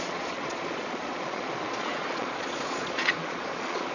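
Steady rushing of a stream's flowing water, with a brief soft rustle about three seconds in.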